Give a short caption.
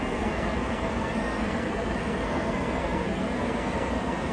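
Sapporo subway Tōhō Line train running through the tunnel, heard from inside the car: the steady rumble of its rubber tyres with a faint motor whine.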